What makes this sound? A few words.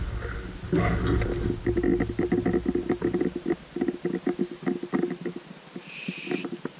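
footsteps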